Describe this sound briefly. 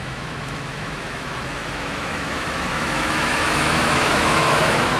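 Rainy city street traffic: a steady wash of traffic noise with a low engine hum, and one vehicle passing on the wet road.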